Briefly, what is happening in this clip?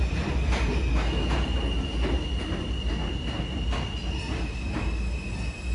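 New York City R160 subway train pulling into the station and slowing to a stop: a loud low rumble with rapid clacks of the wheels over the rail, and long steady high-pitched squeals that step from one pitch to another.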